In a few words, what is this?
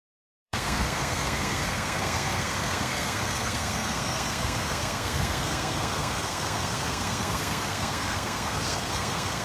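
waterfall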